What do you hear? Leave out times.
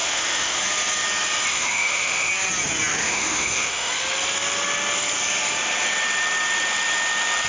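Handheld electric power tool running hard on metal clamped in a bench vise. Its motor pitch sags and recovers again and again as it is pushed into the work and eased off.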